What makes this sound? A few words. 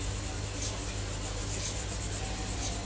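pencil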